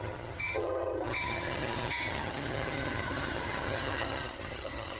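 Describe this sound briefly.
Amtrak California Zephyr passing close by behind a GE Genesis diesel locomotive.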